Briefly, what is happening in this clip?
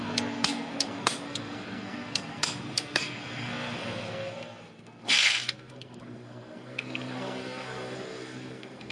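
Wrench clinking against a motorcycle clutch as it works the clutch centre nut.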